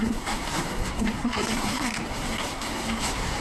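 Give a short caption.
Tent-pitching handling sounds: a run of irregular knocks and clicks as tent stakes and guy lines are set.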